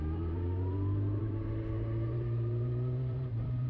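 Suzuki GSX-R1000's inline-four engine through an Akrapovic full exhaust, pulling hard with its pitch rising steadily, then dropping suddenly about three seconds in at a gear change.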